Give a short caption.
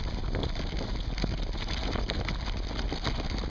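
Mountain bike rolling along a dirt woodland trail, heard through a camera mounted on the seatpost: a steady rumble of the tyres and frame vibration, full of small rattles and knocks, with wind buffeting the microphone.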